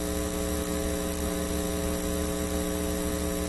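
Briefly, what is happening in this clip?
Low, steady electrical hum with faint hiss and no other sound. It is mains hum on the soundtrack of a silent home-movie film transfer, not anything in the filmed scene.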